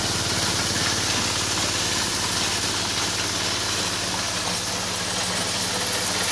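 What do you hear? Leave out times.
Single-cylinder diesel engine running steadily, belt-driving a multicrop thresher, with the thresher's drum and fan adding a steady high hiss.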